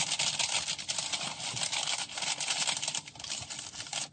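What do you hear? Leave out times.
Paper and padded envelopes and plastic packaging rustling and crinkling as parcels are packed by hand, with scattered small taps and knocks on a desk.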